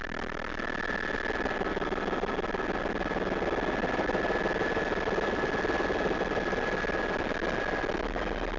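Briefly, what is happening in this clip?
Helicopter turbine engine running with a steady high whine over dense rotor and cabin noise, heard from inside the cabin.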